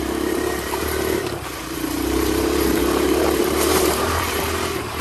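Kawasaki KLX 140 dirt bike's single-cylinder four-stroke engine running on the move. The note dips briefly about two seconds in as the throttle eases, then picks back up and grows louder near the end.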